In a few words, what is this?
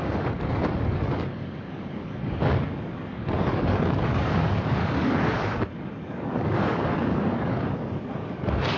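wind noise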